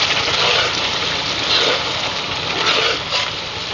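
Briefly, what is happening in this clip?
Chili and garlic paste frying in oil in a metal wok, sizzling steadily, while a metal spatula scrapes and stirs it around the pan. There are a few sharp clinks of the spatula against the wok.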